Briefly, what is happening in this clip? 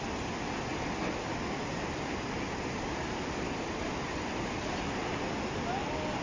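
Steady roar of a muddy flash-flood torrent rushing past after a cloudburst.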